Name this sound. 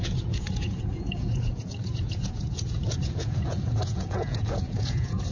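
fish scaling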